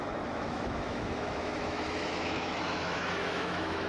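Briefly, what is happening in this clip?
Airliner engines running loud and steady, with wind gusting on the microphone.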